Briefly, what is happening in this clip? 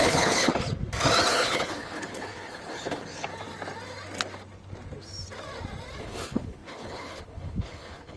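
Axial SCX10 radio-controlled scale rock crawlers driving over rough rocks.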